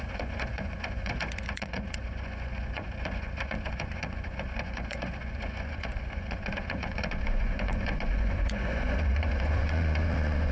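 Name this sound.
diesel engine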